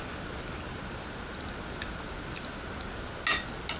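A metal serving spoon clinks sharply against a plate about three and a half seconds in, followed by a fainter clink, as it digs into fried tilapia. Quiet chewing between.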